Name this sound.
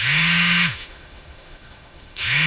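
motor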